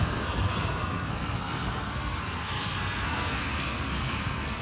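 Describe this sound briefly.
City street traffic: tyres hissing on the road over a low engine rumble, swelling and fading several times as vehicles pass.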